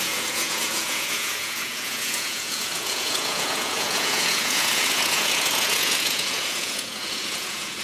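Battery-powered Plarail toy train running on plastic track: a small motor and gearbox whirring with fast clicking and rattling from the wheels. It grows louder and is loudest about halfway through, then eases off.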